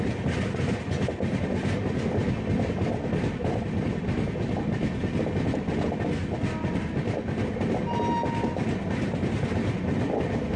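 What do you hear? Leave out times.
Express train of LHB coaches behind a WAP5 electric locomotive rolling past, its wheels clattering steadily over the rail joints.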